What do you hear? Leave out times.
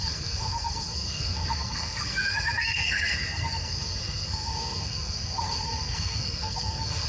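Forest ambience: a steady high drone, typical of insects, over a low rumble.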